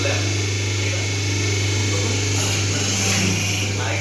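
Semi-automatic hydraulic paper plate making machine running with a steady low hum, and a hissing rush about two and a half seconds in as the press is worked. Faint voices run underneath.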